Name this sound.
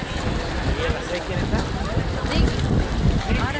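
wind noise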